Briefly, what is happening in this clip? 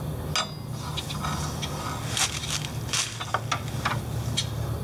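Metal clinks, taps and scrapes as a motorcycle brake caliper is handled and fitted over the front brake disc.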